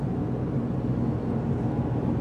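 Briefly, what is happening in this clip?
Steady road and engine noise inside a car driving on a wet road.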